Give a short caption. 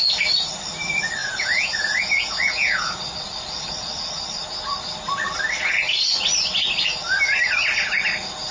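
White-rumped shama (murai batu) singing in the wild: about five bursts of varied, rich whistles and fast trills with short pauses between them. A steady pulsing insect chorus runs underneath.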